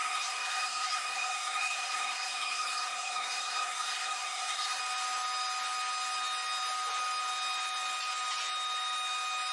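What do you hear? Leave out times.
A metalworking power tool running steadily, a high whine over a hiss that never breaks or changes pitch.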